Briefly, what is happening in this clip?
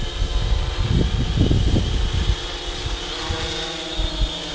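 AEE AP9 quadcopter's brushless motors and propellers whining steadily as it comes down to land close by.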